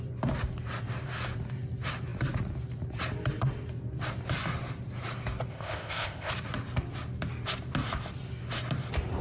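Silicone spatula stirring stiff bread dough in a plastic mixing bowl: faint scraping with scattered knocks of the spatula against the bowl, the loudest a quick pair about three seconds in.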